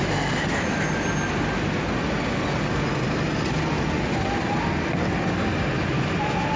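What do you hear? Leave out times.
Steady city street traffic noise.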